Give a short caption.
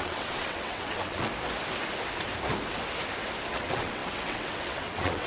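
Archimedes screw hydro turbine turning, its outflow rushing and churning steadily into the river.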